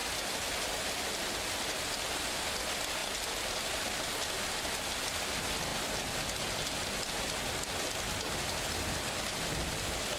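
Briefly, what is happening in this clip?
Heavy rain pouring steadily onto trees and pavement.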